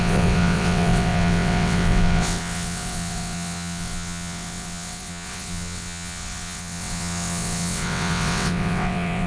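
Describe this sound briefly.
S8 S468JP automatic edge banding machine running, a steady hum with a few whining tones from its motors.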